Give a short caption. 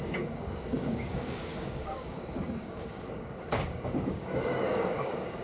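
A JR East Takasaki Line electric train running at speed, heard from inside the car: a steady rumble of wheels on rail.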